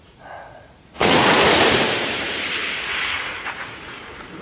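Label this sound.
rifle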